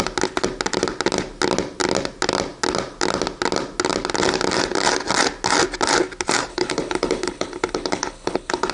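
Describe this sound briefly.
Long fingernails scratching and tapping fast on a box covered in crocodile-embossed leather-look material.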